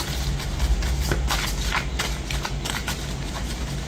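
Tarot cards being shuffled by hand, heard faintly as many small irregular clicks and flicks of card edges, over a steady low hum.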